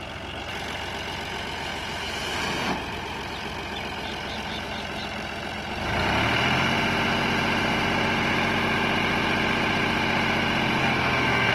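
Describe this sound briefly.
New Holland Fiat 480 tractor's three-cylinder diesel engine idling.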